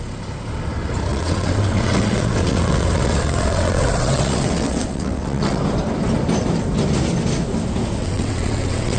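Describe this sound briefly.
Diesel engines of farm tractors and a backhoe loader running close by, their low drone shifting in pitch as the machines drive along the road.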